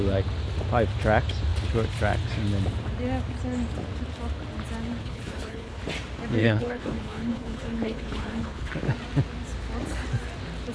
walking on Karl-Liebknecht-Str, Aporee workshop
radio aporee sound tracks workshop GPS positioning walk part 2